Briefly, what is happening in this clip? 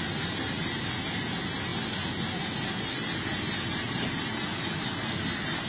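SHH-1600B2A automatic carton folder-gluer running steadily, its belts, rollers and drive making an even mechanical noise with a steady high whine.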